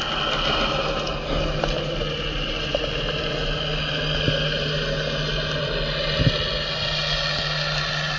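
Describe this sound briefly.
Underwater sound through a camera housing: a steady low drone with slowly wavering tones, the engine noise of a boat carried through the water.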